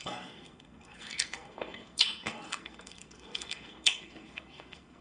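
Close-miked wet chewing and lip-smacking of sauce-soaked lobster meat, with a few sharp wet smacks about two seconds apart.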